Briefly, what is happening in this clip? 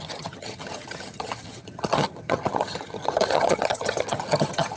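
Cardboard shipping boxes being torn open by hand: tape and cardboard ripping.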